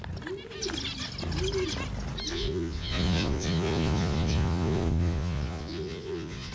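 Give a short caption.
A flock of white zebra finches chirping constantly as they feed, with quick little calls overlapping.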